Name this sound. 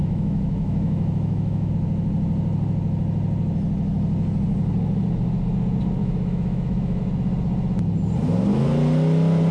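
truck engine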